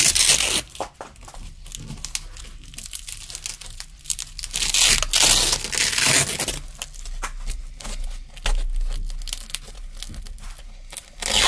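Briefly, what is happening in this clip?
Velcro hook-and-loop strips being ripped off a fabric backing by hand, in a series of crisp, crunchy tearing rips with quieter pauses between them.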